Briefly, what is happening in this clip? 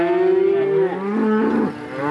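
Herd of beef cows and calves mooing almost without a break, many calls overlapping one another.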